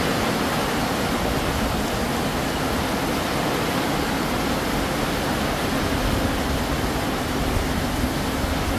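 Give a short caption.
Heavy tropical downpour: a loud, steady rush of rain heard from under a corrugated metal roof, with water streaming off its edges.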